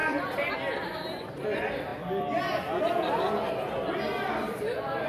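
Many people talking over one another in a large hall as they greet each other and shake hands.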